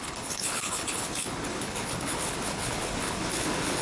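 A few light, sharp clicks in the first second and a half, then faint ticking and rustle: small handling noises at a fly-tying vise as a pinch of marabou is held to the hook and the bobbin thread worked.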